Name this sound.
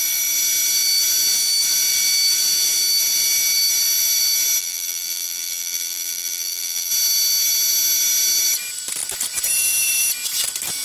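CNC mill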